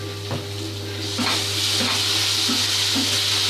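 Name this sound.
frying pan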